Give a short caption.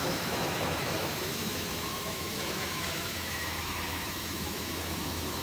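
Fiber laser cutting machine cutting rows of holes in carbon steel sheet: a steady hiss of assist gas from the cutting head.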